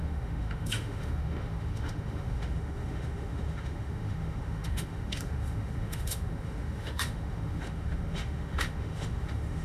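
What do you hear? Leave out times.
Person eating: chewing and mouth sounds with scattered sharp clicks of a plastic fork against a foil tray, over a steady low hum.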